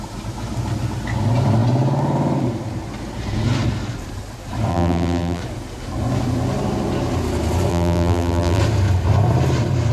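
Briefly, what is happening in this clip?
Formula Offroad buggy's engine revving in repeated bursts as it climbs steep sand, its pitch rising and falling with the throttle.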